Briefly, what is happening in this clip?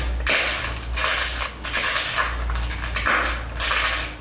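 Glass being pressure-flaked on a small wooden block.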